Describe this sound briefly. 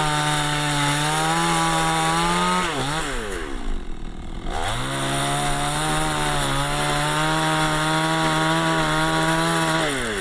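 Two-stroke petrol chainsaw idling.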